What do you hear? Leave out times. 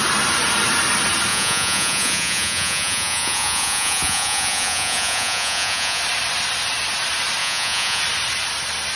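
Compressed air from a firefighter's breathing-air bottle hissing steadily through an inflation hose into an inflatable rescue boat's tube, easing a little as the tube fills.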